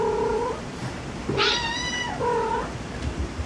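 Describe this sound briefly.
Cat meowing again and again: a series of drawn-out meows, several of them falling in pitch.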